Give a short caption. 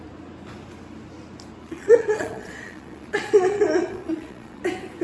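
A girl laughing in short bursts with pauses between them.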